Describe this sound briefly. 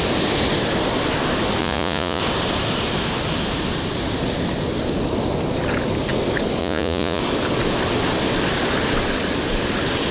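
Ocean surf breaking and washing up the sand in a steady, loud wash that swells and fades, with wind rumbling on the microphone.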